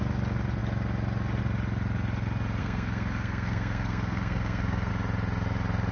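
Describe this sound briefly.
Small engine of a tracked snowblower running steadily under load as it is walked through deep snow.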